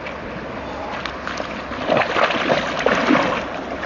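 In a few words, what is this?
wading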